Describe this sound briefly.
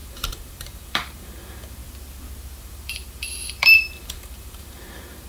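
Small battery spot welder firing on nickel strip over 18650 cells.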